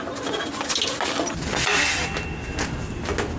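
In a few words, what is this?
hand tools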